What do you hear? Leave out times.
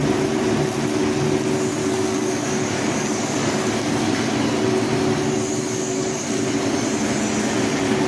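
Arc welding on a steel pipe joint: a steady arc crackle and sizzle over a loud, constant machine hum.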